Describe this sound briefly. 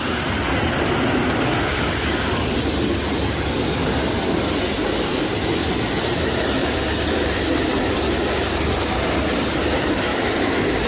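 Christ Genius Vitesse automatic car wash running through a wash cycle: a steady rushing noise with a low machine hum underneath.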